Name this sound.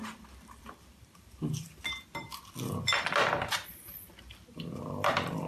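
eating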